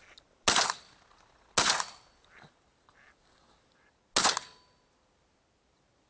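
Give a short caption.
Four shotgun shots fired at ducks in flight.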